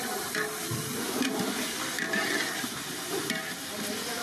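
Open wood fire burning under large cooking pans: a steady hiss with scattered sharp crackles about once a second.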